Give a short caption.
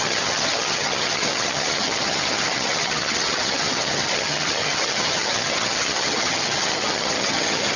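Stream water rushing over a rocky ledge in a small cascade: a steady, unbroken rush of water close to the microphone.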